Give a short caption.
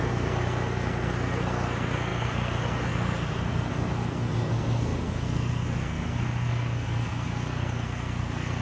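A large engine running steadily under load.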